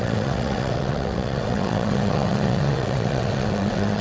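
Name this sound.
ship engine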